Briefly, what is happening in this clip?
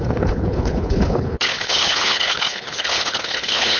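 Steady rushing wind and road noise on a bicycle-mounted camera's microphone while riding.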